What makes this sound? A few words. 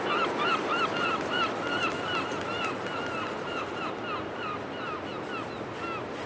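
marker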